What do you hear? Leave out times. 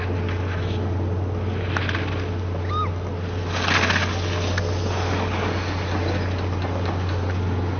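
Ski edges scraping and hissing on packed snow as a giant slalom racer carves through the gates.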